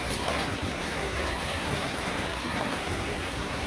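Steady soft hiss of outdoor background noise, with a few faint ticks.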